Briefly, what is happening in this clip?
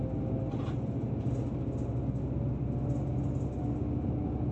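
A car in motion, heard from inside the cabin: a steady rumble of engine and tyre noise, with the engine's pitch slowly rising and falling as the car speeds up and slows.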